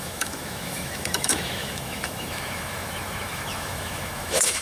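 Golf club striking a ball off fairway turf: one sharp crack near the end, over faint outdoor background with a couple of light clicks earlier.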